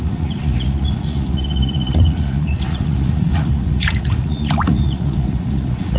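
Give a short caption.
Steady low rumble of wind and water around a kayak.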